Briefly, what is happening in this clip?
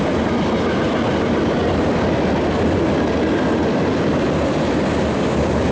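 Freight train cars rolling steadily past, steel wheels running on the rails with a constant rumble.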